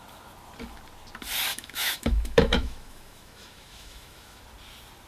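Straight razor stroked across a wet whetstone: two short scraping strokes about one and a half and two seconds in, then a louder scrape with a low knock. Faint rubbing follows as the blade is wiped with a cloth.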